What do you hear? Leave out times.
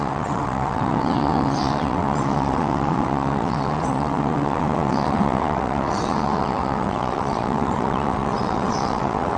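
Small songbirds chirping in quick, repeated short notes over a steady rush of flowing creek water.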